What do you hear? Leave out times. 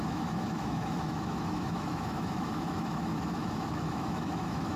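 Steady cabin noise inside a Boeing 747-400 airliner in descent: the even rumble of the jet engines mixed with airflow rushing past the fuselage, unchanging throughout.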